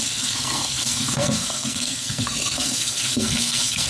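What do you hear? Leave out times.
Tap water running into a stainless steel sink and splashing over boiled ginger slices in a metal strainer and bowl as they are rinsed, with a few sharp clinks from the stirring.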